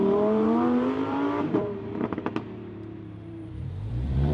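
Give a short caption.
Lamborghini Huracán Performante's naturally aspirated V10 accelerating hard.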